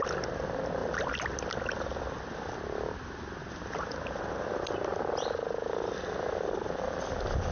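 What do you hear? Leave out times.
Common frogs giving their soft, low purring croaks over and over in a breeding pond, the mating call of males at spawning time, with a few sharp clicks scattered through.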